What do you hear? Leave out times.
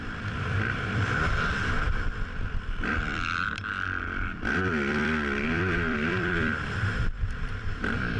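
Motocross bike engine revving hard and shifting during a lap: the pitch repeatedly climbs, drops at each shift or throttle-off, and climbs again, over a steady rushing noise.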